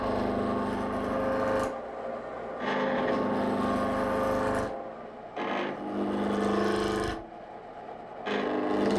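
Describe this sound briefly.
Roughing gouge cutting a square maple blank spinning on a wood lathe, rounding it into a cylinder.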